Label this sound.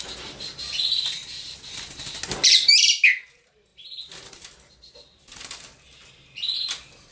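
starling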